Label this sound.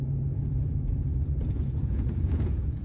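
bus engine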